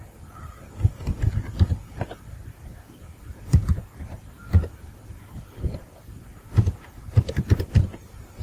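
Computer keyboard typing: irregular keystroke clicks, some single and some in quick runs of several keys.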